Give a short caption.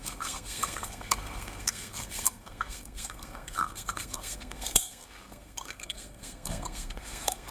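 Bubblegum chewed and cracked close to the microphone.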